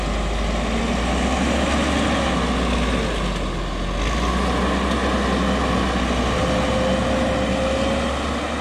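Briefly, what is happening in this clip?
Leitner LH500 snowcat's MAN D2866 diesel working under load as the tracked machine drives over and packs chopped maize silage. It is a steady, loud engine drone whose pitch drifts up and down a little as the load changes.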